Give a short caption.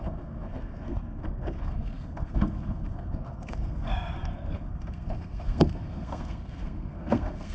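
Steady low wind rumble on the microphone in an open boat, with scattered light knocks and clicks as a redfish is handled and unhooked on the deck.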